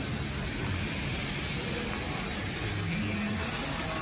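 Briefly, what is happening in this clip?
Outdoor ambience of a narrow city lane: a steady low hum of traffic and engines with general street noise.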